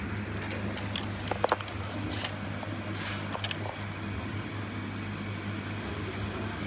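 A steady low hum with a few short clicks and knocks between about one and four seconds in, the loudest near the two-second mark.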